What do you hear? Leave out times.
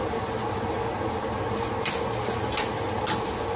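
Sliced hotdogs frying in a skillet, with a steady sizzle and scattered sharp clicks as a slotted spatula turns them in the pan.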